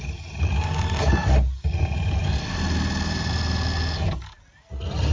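Electric power saw cutting through the timber wall, running in bursts: it dips briefly about one and a half seconds in, stops for half a second near the end, then starts again.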